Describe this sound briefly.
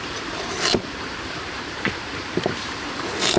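A cleaver chopping broccoli and carrot on a banana leaf over a wooden board.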